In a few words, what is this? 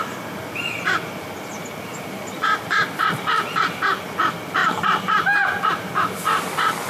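bird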